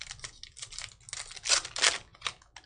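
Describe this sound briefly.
A trading-card pack wrapper being torn open and the cards pulled out and handled.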